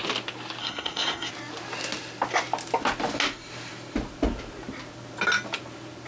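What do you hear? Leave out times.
Irregular clicks, taps and light clatter of tools and small hard parts being handled on a workbench.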